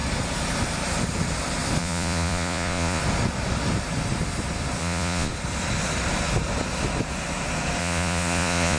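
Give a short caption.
Drilling rig of a rail-mounted foundation-setting train running, boring in mast foundations: a steady, dense mechanical drone of engine and drill.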